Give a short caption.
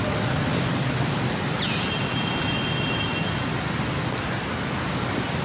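Steady outdoor background hiss.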